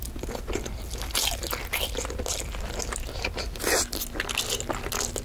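Close-miked ASMR mouth sounds of biting into and chewing a peeled hard-boiled egg: a steady run of short, sharp, moist clicks, a few of them louder.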